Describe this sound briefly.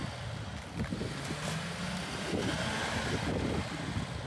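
Suzuki Vitara 4x4's engine running under load as it climbs a snowy slope, its pitch rising and falling, with a rush of tyre and snow noise over it.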